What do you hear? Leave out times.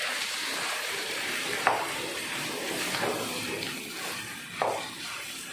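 A spatula stirring and mixing mashed potato masala in a nonstick frying pan with a steady sizzle of hot oil. There are a few sharp knocks of the spatula against the pan.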